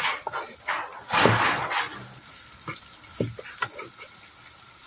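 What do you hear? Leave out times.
Diced carrots and onions frying in oil in a steel wok, with a steady sizzle. A wooden spatula stirs and scrapes them against the pan in irregular strokes throughout.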